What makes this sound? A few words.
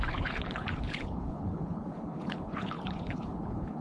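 water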